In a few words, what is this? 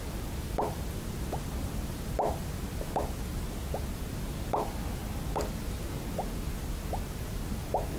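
mouth sounds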